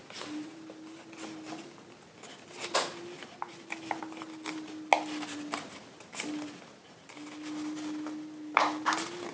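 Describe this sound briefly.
Thick Stark origami paper rustling and crinkling as hands press and flatten its box-pleated accordion folds, with a few sharp crackles along the way. A faint low hum comes and goes underneath.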